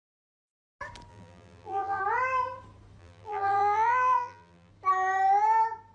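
A cat meowing: four long meows about a second and a half apart, each rising and then holding level, over a faint low hum.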